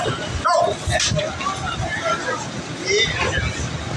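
Short shouts and voices from wrestlers grappling on a ring mat, with a couple of sharp knocks about a second in.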